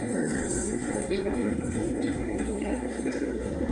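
Samsung top-load washing machine running its Eco Tub Clean cycle, a low steady hum with a faint wash of noise.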